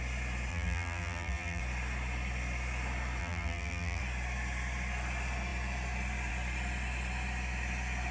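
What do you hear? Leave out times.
Compact soil-vacuum excavation machine running steadily while its suction pipe draws soil out of a hole beside a tree: a loud, constant machine drone with rushing air.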